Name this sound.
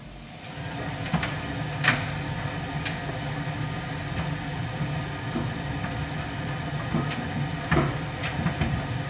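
tumble dryer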